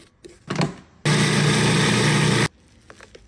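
Electric food processor motor running in one pulse of about a second and a half, its blade chopping molokhia leaves in the plastic bowl; it starts and stops sharply. Before it, light taps and scrapes of a spatula against the side of the bowl.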